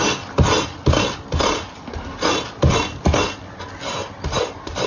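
Kitchen knife scraping fat off boiled pork skin on a wooden cutting board, in short repeated strokes about twice a second, the later strokes softer.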